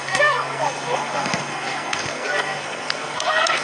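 Footballs being kicked on an artificial-turf pitch: a few sharp thuds, two in quick succession near the end, with distant voices of players calling.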